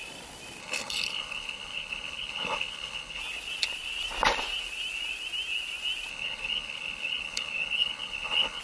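A steady high-pitched frog chorus, coming in about a second in, with a few sharp knocks over it. The loudest knock falls about halfway.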